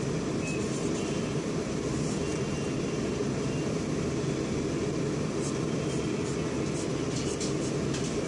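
Steady low background hum, with faint short scratches of a pencil drawing on paper now and then.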